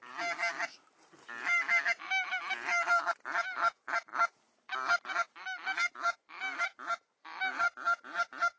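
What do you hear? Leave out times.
Goose honking.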